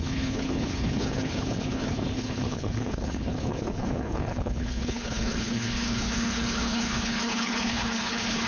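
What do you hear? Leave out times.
Electric motors and propellers of an FPV drone, heard through its onboard camera, whining with several steady tones, with wind buffeting the microphone.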